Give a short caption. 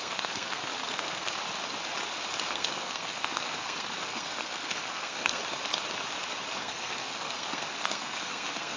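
Light rain falling, a faint steady hiss with scattered drop ticks.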